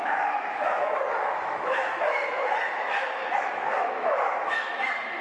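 A dog barking and yipping in a rapid, almost unbroken series of short high calls.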